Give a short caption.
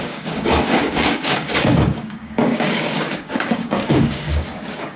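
A knife slitting the packing tape along the seam of a cardboard box, with irregular scraping and knocks on the cardboard.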